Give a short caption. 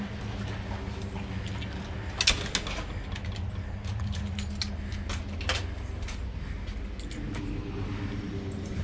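A motor running steadily, with scattered clicks and light knocks over it.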